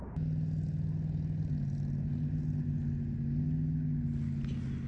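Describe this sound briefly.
Outdoor ambience with a steady low rumble of road traffic.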